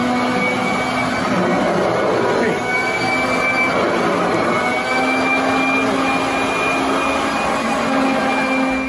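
Royal commercial upright vacuum running on carpet: a steady motor drone with a high whine. It dips briefly about half a second before the end.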